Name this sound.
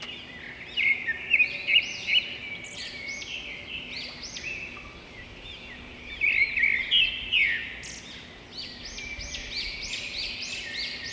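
birds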